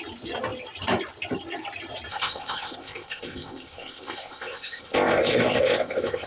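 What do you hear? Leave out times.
Dishes being washed by hand: water splashing and pouring in plastic basins, with repeated clinks and knocks of utensils and basins.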